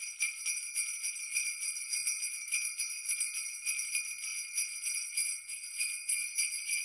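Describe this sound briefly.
Small metal bells jingling continuously in quick, even pulses, a bright ringing with no low sound under it.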